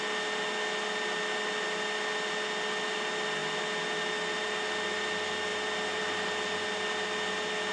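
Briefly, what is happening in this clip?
An electric motor running steadily with a whine.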